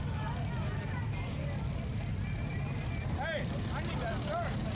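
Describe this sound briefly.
Idling off-road vehicle engines with a crowd of voices chattering over them.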